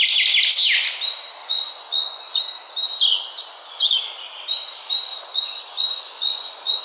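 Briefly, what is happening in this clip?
Recorded birdsong ambience: several birds chirping and singing over a soft steady hiss.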